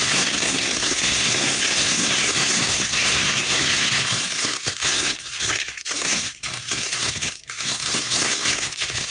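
Clear plastic bag crinkling loudly as hands handle and open it to empty out small plastic toy furniture pieces. The crinkling is continuous, with a few brief pauses in the second half.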